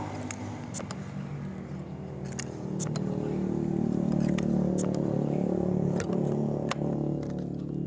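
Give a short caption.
A motor vehicle's engine passing by.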